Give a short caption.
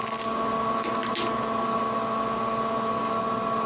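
Twist-off cap being unscrewed from a 32-ounce glass bottle of malt liquor: a handful of short crackles and hisses as the seal breaks and the gas escapes.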